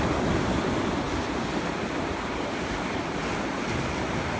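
Ocean surf breaking and washing up the sand in a steady rush, with wind on the microphone.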